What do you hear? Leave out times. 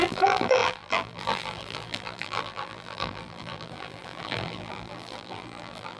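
Pit Monster dog panting steadily with its mouth open.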